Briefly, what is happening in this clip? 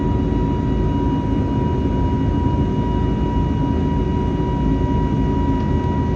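Airbus A320neo jet engines and airflow heard from inside the passenger cabin during the climb after takeoff.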